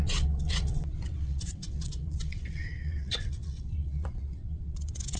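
Small knife peeling a raw potato by hand: irregular short scraping cuts and clicks as the blade slices off the skin.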